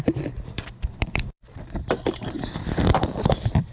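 Irregular light clicks and knocks of things being handled in a kitchen, with the camera being picked up and moved; the sound cuts out briefly about one and a half seconds in.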